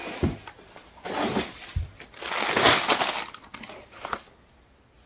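Plastic wrapping and cloth rustling and crinkling as clothes are unpacked and handled, in uneven bursts, the loudest about two and a half seconds in.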